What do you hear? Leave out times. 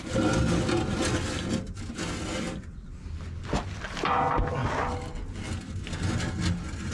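A Cummins ISX15 oil pan, still holding oil, being worked out from under a truck and across concrete: irregular scraping and rubbing.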